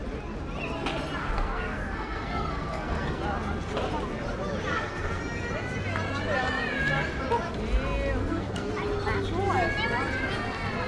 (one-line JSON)
{"title": "piazza grande, Novigrad, Croatia - evening scape", "date": "2013-07-16 21:23:00", "description": "people chatting, young blackbird, moped ...", "latitude": "45.32", "longitude": "13.56", "altitude": "7", "timezone": "Europe/Zagreb"}